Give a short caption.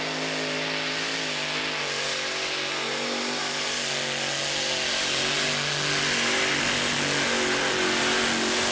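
Multi-engine modified pulling tractor running at full throttle under load as it drags the sled, a loud harsh engine note under heavy noise, recorded through a faulty microphone.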